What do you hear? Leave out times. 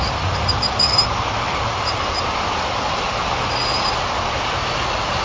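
G-scale model container train of double-stack well cars rolling past on garden railroad track: a steady whirring rumble of many wheels on the rails.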